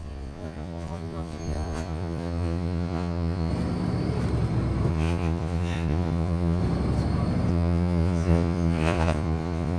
Soundscapes > Urban
amb bus roma italy kengwai cct
Journey on a bus in Rome. Recorded with a Zoom H1n, low-cut at 80 Hz. 22/10/2025 – 3:00 PM